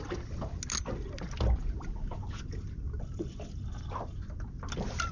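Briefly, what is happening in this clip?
Water lapping and sloshing against the hull of a drifting boat, with scattered small knocks and clicks from handling the fishing rod.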